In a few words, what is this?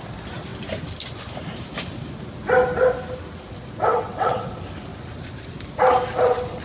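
dog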